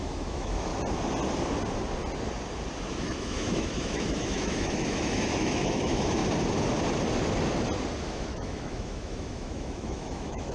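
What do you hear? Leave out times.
Ocean surf breaking and washing up a sandy beach.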